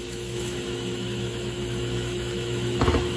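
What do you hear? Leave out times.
Table saw finishing a cut through a plywood strip.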